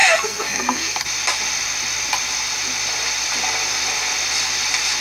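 Steady background hiss with a few faint ticks, after a brief voice sound at the start.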